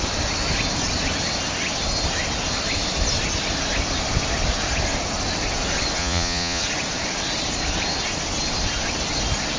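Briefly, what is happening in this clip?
Outdoor ambience.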